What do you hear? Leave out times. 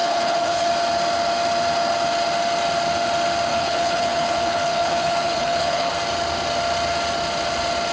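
1977 Ikeda RM-1375 radial arm drill press running its spindle at 1,000 RPM, a steady mechanical whine over a constant whirr from the spindle drive.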